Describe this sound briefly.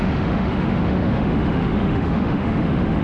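Heavy, steady wind rush buffeting the microphone of a camera mounted on the outside of a car at highway speed, with a low engine drone underneath as the cars slow from about 73 to 53 mph.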